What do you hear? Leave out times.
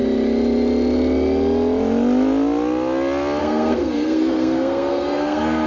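Sport motorcycle engine running.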